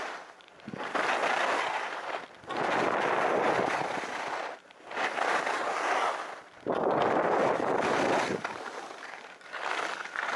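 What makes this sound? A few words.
skis on snow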